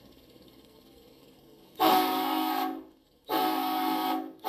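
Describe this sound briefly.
Diesel locomotive sound from a Tsunami DCC sound decoder: the prime mover idling faintly.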